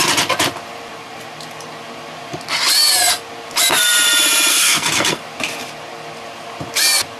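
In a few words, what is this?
cordless drill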